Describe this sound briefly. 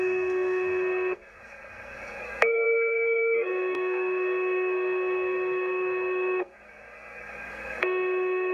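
Radio scanner's speaker playing county pager test tones. A steady tone cuts off into static hiss.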